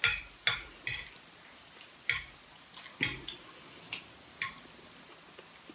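A person eating spaghetti: about eight short, wet clicks and smacks of chewing, spaced irregularly, with a cluster near the start and more around the middle.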